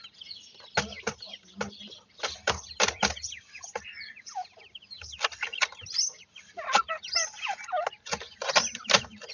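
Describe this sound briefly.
Grey francolin chicks calling with short, repeated clucking notes, mixed with many sharp clicks.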